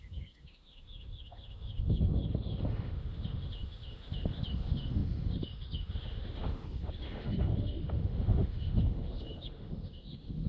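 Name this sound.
bird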